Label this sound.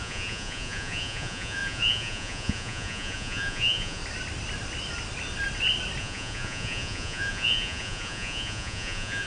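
chirp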